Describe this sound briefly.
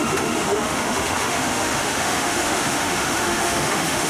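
Pezzolato PTH 1200/1000 drum wood chipper running at work off a 500 hp Claas Xerion 5000 tractor, chipping logs fed in by a crane grab. The loud, steady din of drum and tractor carries a faint high whine that wavers in pitch.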